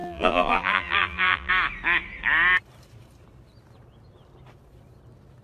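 A quick run of about ten short, duck-like quacks in under three seconds, which stop abruptly and leave only a faint background.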